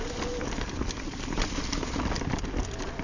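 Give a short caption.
Mountain bike ride on a dirt trail heard from an on-bike or helmet camera.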